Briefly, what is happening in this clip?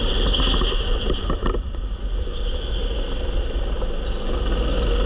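Go-kart driving at speed round an indoor track, heard from on board.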